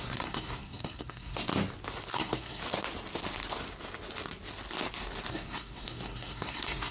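Plastic bubble wrap crinkling and crackling in irregular bursts as it is handled, pierced with a pen tip and pulled open.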